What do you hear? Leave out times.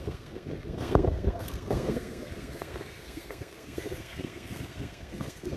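Wind buffeting the microphone.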